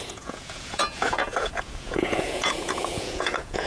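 Light metallic clicks and clinks of a hand working the silver ring off the right ascension axis of a Sky-Watcher EQ6R-Pro telescope mount, loosened from its grub screws.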